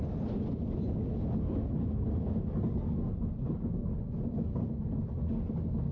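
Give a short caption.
SBF Visa spinning coaster car running along its steel track: a loud, steady rumble of the wheels on the rails with a light clatter.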